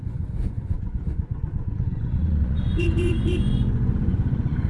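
Motorcycle engine running steadily while riding. A vehicle horn beeps briefly at the start, then gives three quick beeps about three seconds in.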